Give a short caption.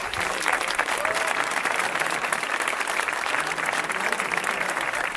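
Large crowd applauding steadily.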